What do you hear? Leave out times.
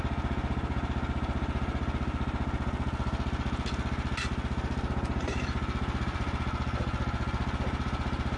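Woodland Mills HM130max portable bandsaw mill running steadily under load, its engine and band blade cutting a slab off a log as the head is pushed along the track. A few light clicks come through.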